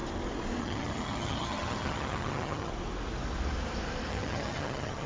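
Busy road traffic: a steady rumble of passing motor vehicles' engines and tyres, swelling slightly about three and a half seconds in.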